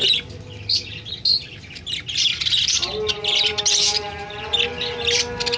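Budgerigars chattering: a rapid stream of high chirps and squawks, easing off briefly about one and a half seconds in and picking up again.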